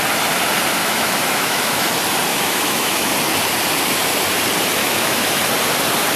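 Waterfall rushing over rock cascades: a steady, even roar of white water.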